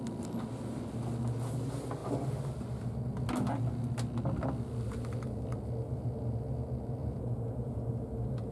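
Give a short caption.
Steady low hum.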